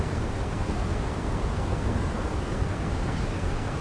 Forêt Roche Merveilleuse, Réunion - 20181120 11h34 lg78rvsa20 ambiance sonore Forêt Matarum CILAOS
INDEX
00:00:00 11h34 à lg78rvsa2084
00:15:12 z'oiseaux verts
00:17:35 passage touristes et plus de oiseaux blancs et verts.
00:18:26 début bruit hélicocoptère de type B4 fin 00:20:00
arrêt relatif des oiseaux.
00:22:12 merle et oiseaux-verts
00:22:58 hélicoptère de type écureuil
00:24:25 fin hélico
arrêt relatif des oiseaux.
00:27:40 reprise oiseaux
00:28:40 peu d'oiseaux
00:31:30 touristes, peu d'oiseaux
20 November, 11:34